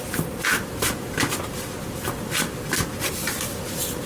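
A tarot deck being shuffled by hand: a string of short, sharp card snaps at uneven intervals, the loudest about two-thirds of a second in.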